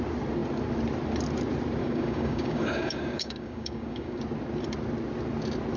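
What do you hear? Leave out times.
Ratchet wrench clicking in short runs as bolts are snugged up.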